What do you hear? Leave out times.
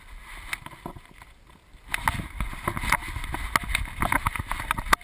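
Rubbing, knocking and wind noise from a GoPro strapped to a dog's back as the dog moves around, with many sharp clicks.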